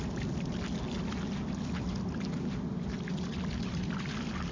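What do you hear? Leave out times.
Shallow water splashing and trickling: a steady wet rush with many small splashes and drips.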